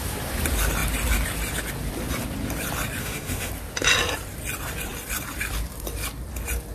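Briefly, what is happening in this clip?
Metal cooking pot being handled: the lid is lifted off and a utensil clinks against the pot while the curry gravy is stirred, with a few sharp clinks.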